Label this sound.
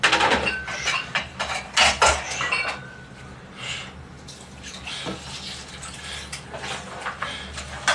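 dumbbell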